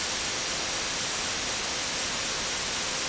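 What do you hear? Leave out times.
A steady, high-pitched 11014 Hz sine-wave test tone, one pure constant note that holds unchanged.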